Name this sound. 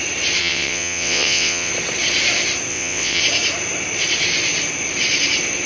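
insects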